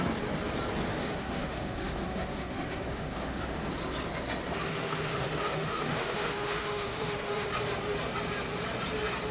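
Kobelco SK200 hydraulic excavator's diesel engine running under load as it digs and swings a bucket of earth, with scraping and rattling from the bucket and tracks. A steady whine joins about halfway.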